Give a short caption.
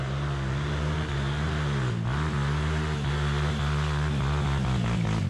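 Dirt bike engine running on a trail ride, its revs rising and falling.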